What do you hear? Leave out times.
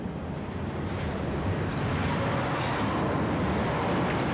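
Steady engine noise.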